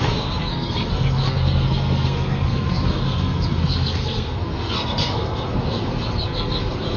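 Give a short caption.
Birds chirping in short, scattered calls over a low, steady hum.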